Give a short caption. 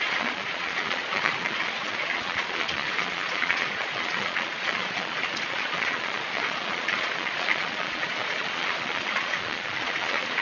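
Steady rain falling on trees and the ground, a dense, even hiss of many small drops.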